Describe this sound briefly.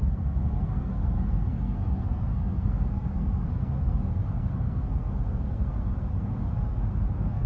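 Outdoor ambience in a meadow: a steady low rumble.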